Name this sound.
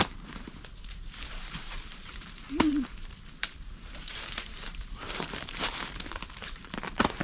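rustling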